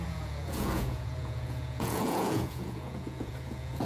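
Packing tape on a cardboard box being slit and pulled along the seam: a brief rustling scrape just before a second in, then a louder, longer tearing scrape about two seconds in, over a steady low hum.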